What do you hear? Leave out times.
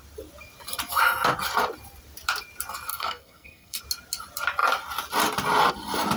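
Handling noise from a speaker cabinet and its loose wiring being worked on: irregular clicks and knocks with stretches of rubbing and scraping.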